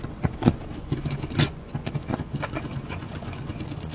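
Hex driver working a small screw on an RC crawler's front steering knuckle, with faint scattered clicks and ticks of the tool and small metal parts being handled, a few sharper ticks in the first second and a half.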